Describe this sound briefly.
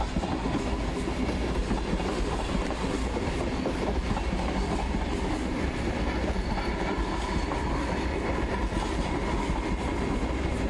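NSB Class 70 electric multiple unit passing close by: the steady rumble of the train with clickety-clack of its wheels over rail joints.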